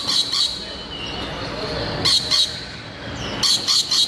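Rainbow lorikeet screeching: short, shrill shrieks in quick clusters, a run of three at the start, a pair a little past two seconds in, and another run near the end.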